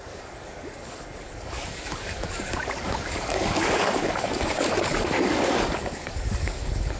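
Water splashing and sloshing. It builds up about two seconds in, is loudest in the middle and dies away near the end.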